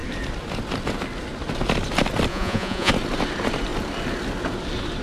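A bicycle in motion over brick paving: wind on the microphone and a steady low tyre rumble, with a cluster of rattling knocks about halfway through.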